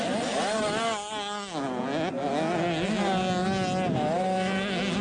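Two-stroke 65cc motocross bike engines racing, revving high and falling away as the riders work the throttle. The pitch wavers up and down and drops sharply about one and a half seconds in.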